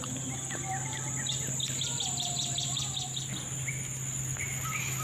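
Birds chirping and calling in short notes, with a quick run of repeated notes about one and a half seconds in, over a steady high-pitched insect drone.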